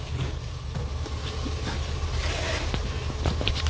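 Steady low hum of the Nissan Tiida's engine idling, with scattered light clicks and rustles as the test-light wiring under the dashboard is handled.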